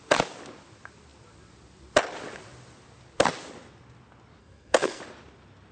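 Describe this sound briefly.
Zeus Fireworks 'Kaleidoscope' low-noise 25 mm firework barrage cake firing its shots one after another.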